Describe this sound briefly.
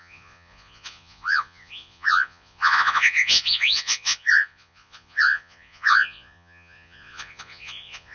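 White-rumped shama (murai batu) singing.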